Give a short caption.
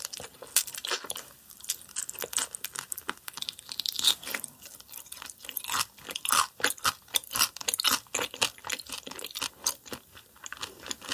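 Close-miked chewing of thinly sliced raw damselfish (jaridom) sashimi, with many irregular crisp crunches as the fish's hard bones break between the teeth.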